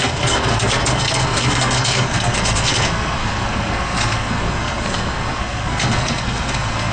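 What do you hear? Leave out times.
Plastic toy tractor and dumper trailer handled and pushed over gravelly dirt: a dense run of small clicks and crunching from the wheels and plastic parts, in spells, over a low steady rumble.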